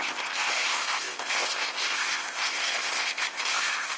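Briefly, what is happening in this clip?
Clear plastic parts bags crinkling and rustling as they are handled, an irregular run of crackles.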